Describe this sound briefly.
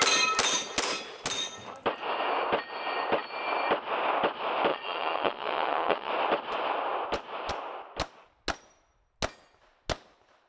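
Pistol shots fired in fast strings at steel targets, with the steel plates clanging and ringing as they are hit, some of them on a spinning Texas Star.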